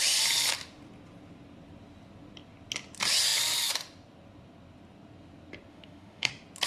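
Cordless drill-driver running in three short bursts, each under a second, with a click just before each. It is backing out the screws of the motor's three wire terminals on an electric scooter's controller board.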